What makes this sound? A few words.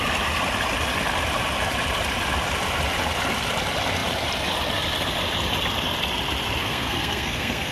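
waterfall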